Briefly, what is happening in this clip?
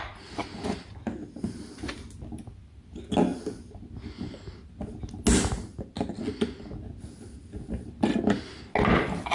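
Irregular sharp metallic snaps and scrapes as a small screwdriver pries welded metal connector strips off the 18650 cells of a DeWalt Flexvolt DCB546 battery pack, about a dozen at uneven intervals.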